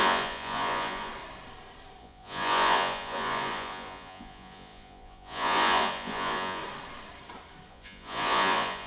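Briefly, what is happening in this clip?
A person breathing hard and deeply after a heavy lifting set.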